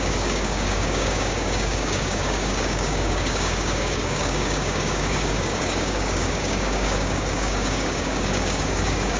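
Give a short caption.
Steady running noise of puffed snack-ring production machinery: a mesh-belt conveyor carrying the rings and dropping them onto a steel tray, with a low hum underneath.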